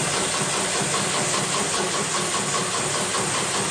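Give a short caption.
Hightex 7273PLK automatic rope bar-tacking machine sewing a bar tack through two climbing ropes.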